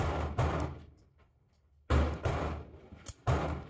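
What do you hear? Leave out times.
Gunshots at a shooting range.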